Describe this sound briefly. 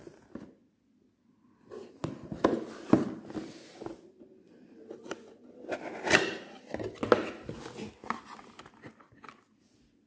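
Cardboard phone box being handled on a wooden table: irregular rubbing, scraping and sharp clicks and knocks as it is turned over and its lid opened.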